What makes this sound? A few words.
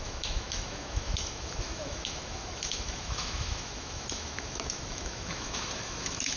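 clicks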